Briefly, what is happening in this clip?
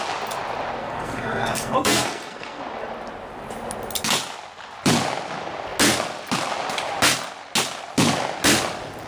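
Single shots from a 1960s Smith & Wesson .38 Special revolver, about ten loud cracks at an uneven pace.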